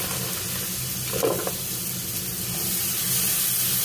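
Eggs and bitter gourd slices sizzling in hot oil in a frying pan. There is one sharp knock of a utensil about one and a half seconds in. The sizzle grows louder about three seconds in as the gourd goes into the pan.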